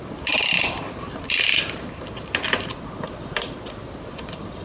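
Ratchet wrench clicking in two short runs about a second apart as it is swung back while loosening a motorcycle clutch lever's pivot bolt. A few faint ticks of tool and metal handling follow.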